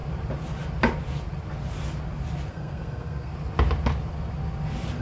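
Kitchenware being handled on a counter: one sharp knock about a second in and two quick clicks near four seconds, over a low steady hum.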